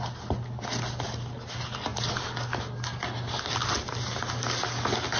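Clear plastic planner cover being handled as a fabric cover is bent and slid into it: quiet crinkling with scattered small clicks and taps.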